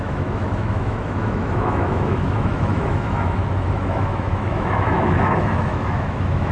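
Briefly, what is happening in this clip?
Steady low drone of an idling engine.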